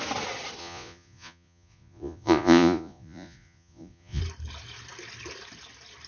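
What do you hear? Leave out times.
Water being poured into an aluminium cooking pot, a steady splashing hiss that fades out. Before it, the metal pot clatters loudly a couple of times as it is handled.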